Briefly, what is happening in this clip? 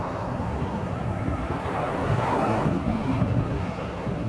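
Small waves breaking and washing up over a sandy beach.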